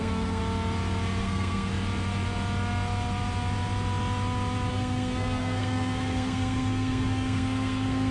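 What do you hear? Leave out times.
Chevrolet Opala race car engine running hard under acceleration.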